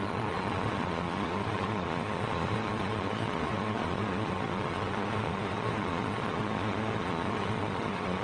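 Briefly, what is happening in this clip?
Steady, loud drone of heavy sand-unloading machinery, the pumping plant drawing sand out of the barge's hold through large pipes. It is a constant hum with a few fixed tones over an even hiss, and it does not change.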